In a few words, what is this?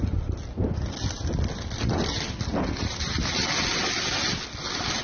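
plastic wrap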